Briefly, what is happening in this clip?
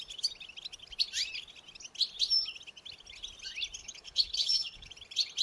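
European goldfinch singing.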